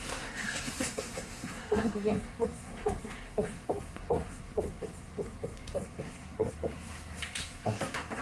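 Whiteboard marker squeaking against the board in short strokes as characters are written, two or three squeaks a second. A few sharp clicks come near the end.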